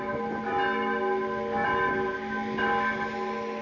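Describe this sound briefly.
Church bells ringing in full swing.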